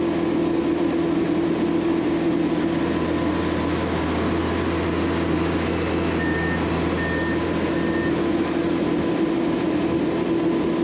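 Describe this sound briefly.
Buckeye wheel trencher's engine running steadily under load.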